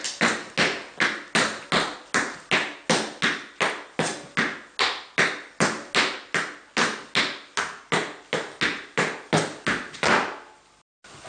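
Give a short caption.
Irish dance hard shoes striking the floor.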